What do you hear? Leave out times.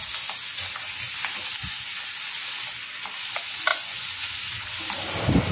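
Masala-coated fish slices shallow-frying in hot oil on a flat iron tawa: a steady, high-pitched sizzle with a few small pops.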